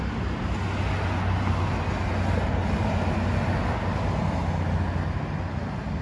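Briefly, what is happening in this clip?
Heavy semi-trailer trucks driving past one after another on a highway, diesel engines droning over tyre noise. The sound changes abruptly several times as one truck follows another.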